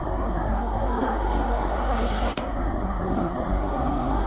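An Indian Railways ALCO-type WDM-series diesel locomotive's engine running steadily as the train approaches: a deep drone with many even overtones. The sound dips very briefly twice, about halfway and near the end.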